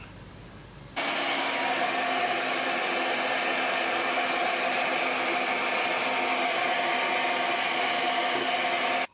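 Handheld hair dryer running, a steady rush of air with an even hum in it. It starts suddenly about a second in and cuts off shortly before the end.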